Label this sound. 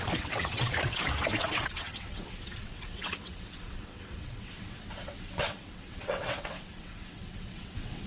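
wood and water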